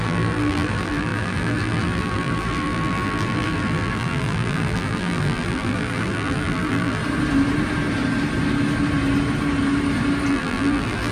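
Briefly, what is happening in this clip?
H0-scale model freight train with model EMD diesel locomotives running on the layout.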